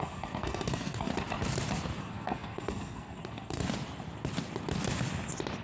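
Aerial fireworks display: a dense, irregular barrage of shell bursts, several sharp bangs a second, with one of the loudest about three and a half seconds in.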